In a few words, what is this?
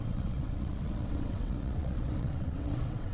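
motorcycle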